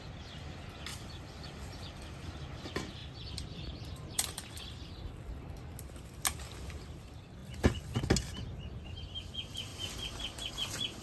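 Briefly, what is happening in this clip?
Pomegranates being picked from a tree: leaves and branches rustle, with a few sharp snaps of twigs or fruit coming free.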